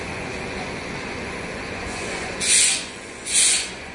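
Two short, loud hisses of compressed air escaping from a fire engine's air system, about a second apart, over a steady low rumble.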